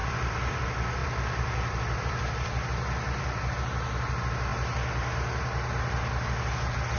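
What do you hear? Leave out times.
Ford 3610 tractor's three-cylinder diesel engine running steadily under load as it hauls a heavily loaded trolley.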